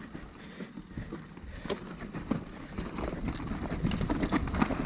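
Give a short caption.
Hardtail mountain bike ridden along a dirt trail: tyres rolling over the ground with frequent knocks and rattles from bumps.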